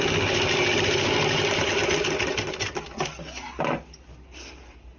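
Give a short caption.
Domestic sewing machine stitching a seam in two runs.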